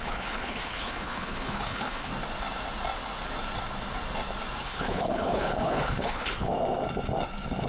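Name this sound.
gas lantern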